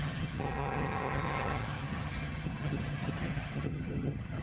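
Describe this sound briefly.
Freight train of tank cars rolling past, a steady rumble with wheel clatter.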